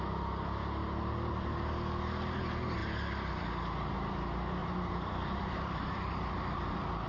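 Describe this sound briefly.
Indoor rental go-kart lapping at speed, heard on board: its motor's pitch rises and falls through the corners over a constant rumble, with tyres skidding on the smooth floor.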